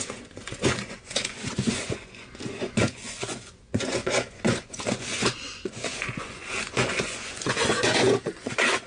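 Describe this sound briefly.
A cardboard box and its paper packing being cut and torn open by hand: irregular crinkling, rustling and tearing noises.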